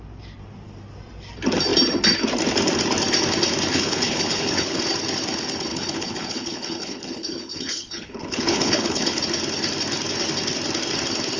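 Sewing machine stitching a seam with a fast, steady clatter of needle strokes. It starts about one and a half seconds in, stops briefly about two-thirds of the way through, then runs on.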